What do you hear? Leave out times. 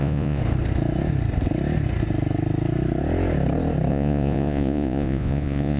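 Dirt bike engine ridden hard around a dirt track, revving up and easing off over and over as the pitch climbs and falls through the gears and corners, with a few brief drops where the throttle is shut. The engine is close and loud.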